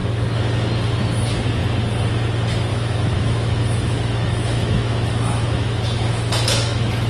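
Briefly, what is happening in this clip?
Steady low mechanical hum with a constant noise bed, like a fan or air-conditioning unit running.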